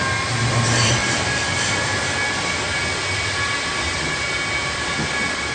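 Ganz-Mávag M1 metro car running through the tunnel, heard from inside the passenger cabin. There is a steady low rumble of wheels and running gear with a faint steady whine, and a short burst of rattle about half a second in.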